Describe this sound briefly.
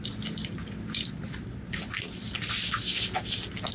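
Close-miked eating by hand: wet chewing and lip smacks, with the squish of curry-soaked rice being pressed together in the fingers.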